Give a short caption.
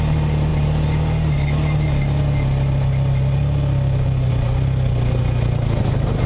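Dirt bike engine running while ridden along a rough woodland trail, its pitch rising and falling with the throttle.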